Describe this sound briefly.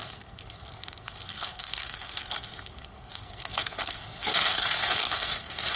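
Bubble-wrap packaging crinkling and rustling as it is handled and opened, in uneven swells with several sharp clicks scattered through it.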